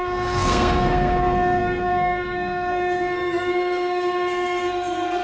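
Conch shell (shankh) blown in one long, steady, horn-like note, with a whooshing swell about half a second in.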